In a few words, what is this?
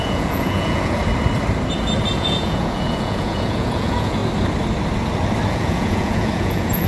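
bus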